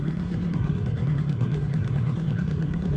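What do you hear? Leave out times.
Boat's outboard motor running steadily at low trolling speed, a constant hum without changes in pitch.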